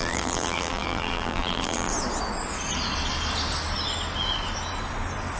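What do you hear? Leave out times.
Small birds chirping and singing in quick short phrases throughout, over a steady low hum of background noise.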